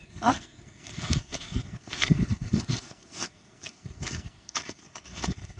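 Footsteps of rubber boots on wet grass and soft ground: a string of short, uneven thuds with rustling of grass.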